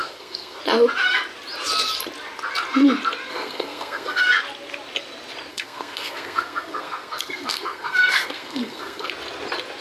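Poultry calling and clucking repeatedly in the background, with close, sharp clicks of chewing and lip smacks from someone eating.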